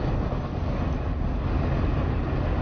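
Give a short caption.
Double-stack intermodal freight train's cars rolling past, steel wheels running on the rails in a steady rumble.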